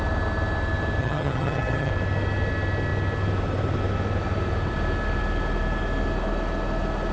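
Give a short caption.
Helicopter turbine and rotor heard from inside the cabin during the descent onto a helipad: a steady high whine over a low rotor drone.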